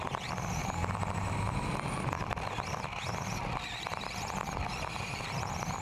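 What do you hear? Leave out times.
Onboard sound of an electric RC touring car lapping a carpet track: the motor and gears whine, rising in pitch again and again as the car accelerates, over a steady rumble of the chassis and tyres on the carpet.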